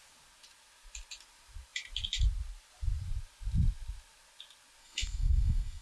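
Computer keyboard keys clicking in a few short runs of taps as a command is typed and corrected, with low muffled bumps between the runs.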